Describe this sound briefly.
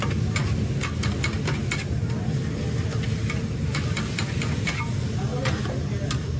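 Sliced steak, onions and peppers sizzling on a flat-top griddle while two metal spatulas chop and scrape rapidly against the steel plate, a fast, uneven run of clicks and scrapes over the sizzle and a steady low rumble.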